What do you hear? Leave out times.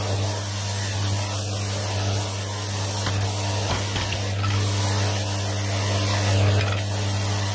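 Bench disc sander running with a steady motor hum while a steel hammer head is held against the spinning abrasive disc, grinding its faces flat.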